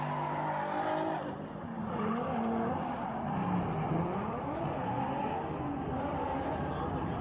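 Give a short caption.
A Chevrolet Camaro and another car drifting on a track: engines revving up and down again and again under a continuous screech of sliding tyres.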